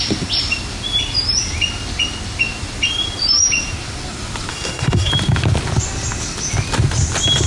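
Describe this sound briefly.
Small birds chirping and trilling over and over in short, high calls.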